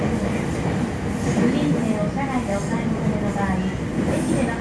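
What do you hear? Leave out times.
JR East E231-1000 series commuter train with a Hitachi IGBT inverter, running, heard from inside the passenger car: a steady rumble of motors and wheels on the rails.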